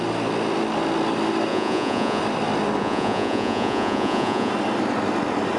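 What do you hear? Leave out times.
Cessna 172's four-cylinder Lycoming engine and propeller running steadily, heard from inside the cabin with wind noise, at reduced power on approach to a grass strip.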